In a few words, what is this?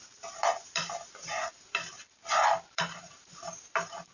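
spatula stirring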